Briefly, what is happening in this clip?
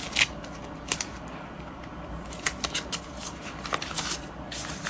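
Paper bills and a clear plastic zipper pouch rustling faintly as cash is folded and slipped into the pouch, with scattered soft clicks and crinkles.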